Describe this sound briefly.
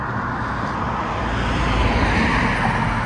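A car driving past.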